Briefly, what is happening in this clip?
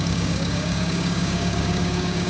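Hyster H40 forklift engine running.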